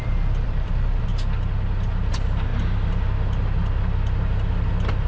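Diesel engine of a Kenworth W900 truck running at low speed, heard from inside the cab as a steady low rumble. A brief high steady tone sounds for about a second at the start, and there are a few faint clicks.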